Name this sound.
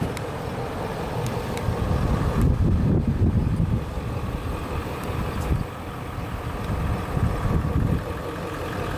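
siren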